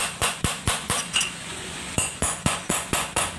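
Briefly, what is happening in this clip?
Hand hammer beating on the steel pulley hub and shaft of a soybean grinder, metal on metal, knocking loose a stuck part so it can be unscrewed.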